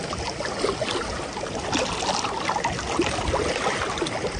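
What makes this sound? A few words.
waves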